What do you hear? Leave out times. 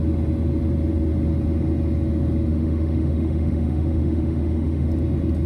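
Steady airliner cabin noise inside a Boeing 737 in flight, heard from a seat over the wing: a loud, even low rumble of engines and airflow with a few faint steady tones held above it.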